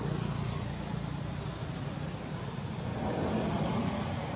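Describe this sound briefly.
Steady low outdoor rumble, like distant road traffic.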